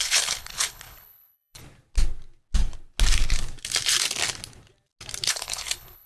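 Foil basketball-card pack being torn open and crinkled by hand: a string of crackly, rustling bursts with short silent gaps between them.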